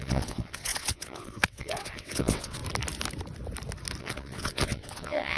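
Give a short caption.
Close rustling and crinkling with scattered clicks and knocks: a phone duct-taped to the chest, its microphone rubbing against clothing and tape as the wearer moves.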